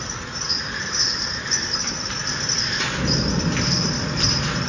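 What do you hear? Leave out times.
Crickets chirping steadily in a continuous, pulsing high trill.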